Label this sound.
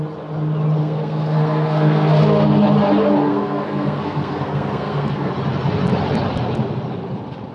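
vehicle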